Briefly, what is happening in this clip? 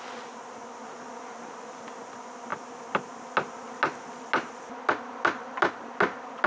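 Hammering on wood.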